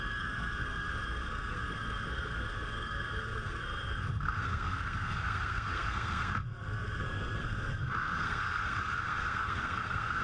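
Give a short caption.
Aircraft engine drone and rushing air at the open jump door, heard from inside the cabin of the jump plane in flight.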